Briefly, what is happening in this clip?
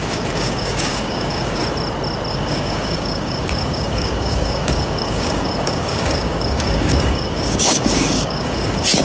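Crickets chirping in an even, steady pulse over a quiet room.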